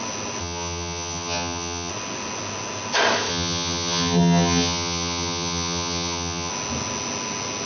Poznan, Jezyce district, at the office, bathroom - glitchy halogen lamp
a small halogen light in the bathroom buzzing.
Poznań, Poland, 6 March